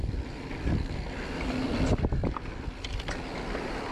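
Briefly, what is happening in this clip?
Marin Mount Vision 8 mountain bike rolling fast down a dirt singletrack: wind on the microphone, tyre rumble and knocks and rattles from the bike over the trail.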